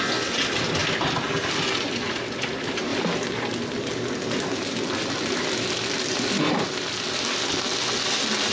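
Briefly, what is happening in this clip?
Kitchen tap water running into a stainless steel colander in the sink, rinsing cooked noodles and broccoli.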